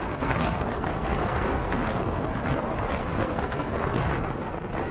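Steady wind rush and road noise of a motorcycle underway, caught by an action camera's microphone.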